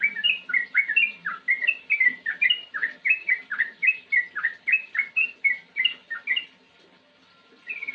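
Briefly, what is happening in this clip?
Yellow-vented bulbul singing: a long, quick run of short chirping notes that rise and fall.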